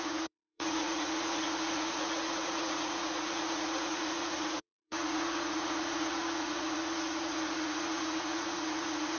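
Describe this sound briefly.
HBM sandblasting cabinet in use: a steady loud hiss of compressed air and blasting grit.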